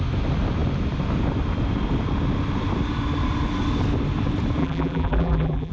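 Yamaha FJR1300 motorcycle's inline-four engine running at road speed, with wind rushing over the microphone. The sound dips briefly about a second before the end.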